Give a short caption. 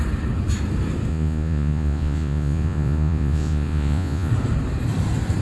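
Double-stack intermodal freight train's well cars rolling past: a steady low rumble of steel wheels on the rails.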